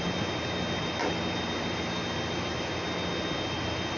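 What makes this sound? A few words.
marine engine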